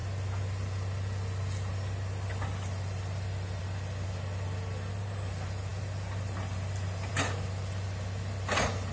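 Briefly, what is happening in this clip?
Hitachi crawler excavator's diesel engine running steadily with a low drone as the machine works.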